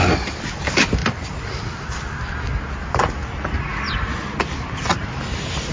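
Scattered sharp clicks and knocks from the interior of a Chevy Malibu being handled with its doors open, the loudest about half a second in, over a steady low background rumble.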